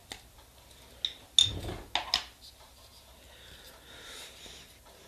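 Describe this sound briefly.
A few light clicks and knocks of small nail-stamping tools and a polish bottle being picked up and set down on a tabletop.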